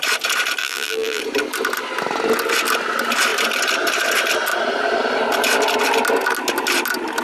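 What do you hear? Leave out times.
Small metal lathe's spindle and chuck turning, with rapid, irregular mechanical clicking and rattling over a steady running sound, while the chuck is being trued.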